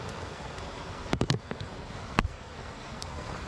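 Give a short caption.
Steady rush of flowing creek water over a riffle.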